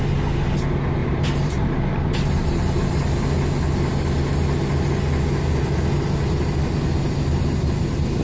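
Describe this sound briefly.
Mercedes-Benz Citaro bus's 12-litre OM457hLA six-cylinder diesel running at a steady speed, heard from inside the passenger cabin as an even low hum.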